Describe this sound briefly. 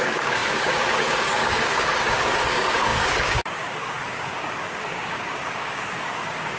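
A small waterfall splashing into a rock pool, a steady rush of water.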